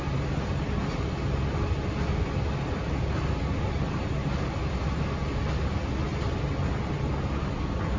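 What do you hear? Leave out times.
Yui Rail monorail car running along its elevated guideway, heard from inside the car: a steady, even rumble with a faint hum.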